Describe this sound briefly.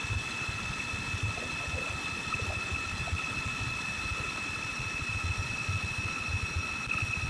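On-car brake lathe running, spinning a rusted brake rotor on the car's hub while its cutting bits skim about seven thousandths of an inch off each face. It makes a steady high-pitched whine over a low rumble.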